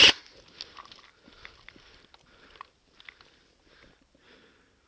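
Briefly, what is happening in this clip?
Airsoft M4 electric rifle (AEG) firing: five single shots in quick succession.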